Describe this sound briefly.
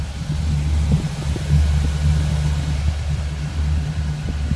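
Boat's sterndrive engine running steadily in gear as a test run of the freshly reassembled outdrive, a low rumble that dips now and then, with the propeller wash churning the water behind the boat.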